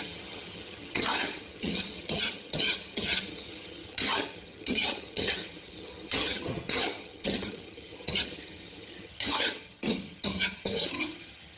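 Metal spatula stirring and scraping tofu sisig around a metal pan: repeated sharp scrapes, about one or two a second, over a steady sizzle of frying.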